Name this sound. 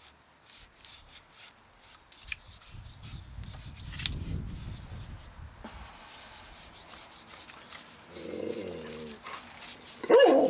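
dog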